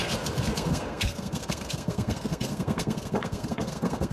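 Stone pestle grinding and scraping toasted dried chiles, onion, garlic and salt in a volcanic-stone molcajete: a quick, irregular run of gritty scrapes and clicks.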